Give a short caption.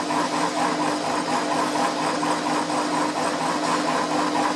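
Electric animal-feed pellet mill running under load, pressing ground grain mash into pellets.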